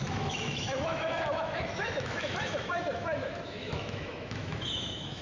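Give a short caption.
Basketball game in a large gym: a ball bouncing on the hardwood court amid sharp knocks and players' shouted calls, echoing in the hall.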